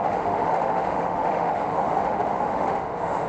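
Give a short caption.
Kuroshio limited express electric train passing at speed over a concrete viaduct.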